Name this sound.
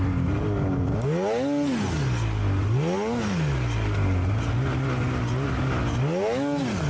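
snowmobile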